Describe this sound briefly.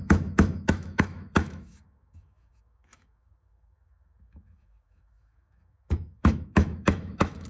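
Hammer driving 1½-inch nails through a wooden board into its wooden feet.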